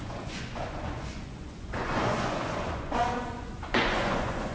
Movements before theater
Ambiance of preparatory movements before a theater rehearsal. 3 people on a creaky linoleum floor, walking. Natural reverb of this quite large yoga room.
ambiance, ambience, background, field-recording, footsteps, movements, noise, people, rehearsal, repetition, theater, walking, yoga